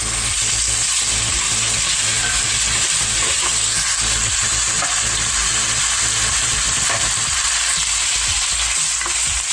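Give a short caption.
Beef cubes and browned onion sizzling in oil in a nonstick pan, stirred with a spatula that scrapes and clicks against the pan now and then.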